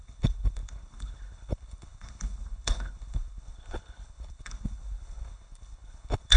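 Metal tools clicking and knocking against a steel lathe chuck as its bolts are worked loose: scattered light clicks, a sharper knock about two and a half seconds in, and a loud, short rasping burst with a ringing note near the end.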